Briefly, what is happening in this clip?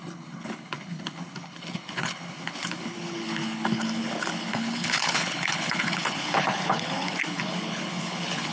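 Handling an Airbus A320neo desktop model and its plastic stand: scattered clicks, taps and knocks of hard plastic parts being fitted and moved.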